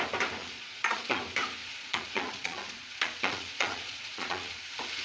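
A steel ladle scraping and knocking against a metal kadhai in quick repeated strokes, about three a second, as soya chunks are stirred in hot oil, over a steady frying sizzle.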